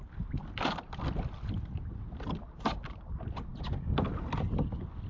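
Wind buffeting the microphone in a steady low rumble, with repeated short splashes and slaps of water against the hull of a Pelican Catch PWR 100 fishing kayak as a person standing on it shifts his weight to rock it.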